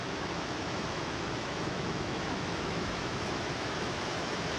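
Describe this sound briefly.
Ocean surf breaking.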